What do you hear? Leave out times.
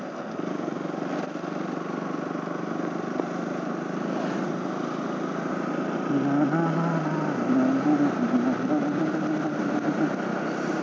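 KTM RC 200's single-cylinder engine running under way, heard with wind noise over the helmet-mounted microphone.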